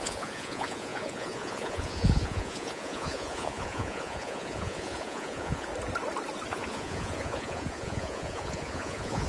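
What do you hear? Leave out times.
River current rushing steadily over rocks, with a few low thumps.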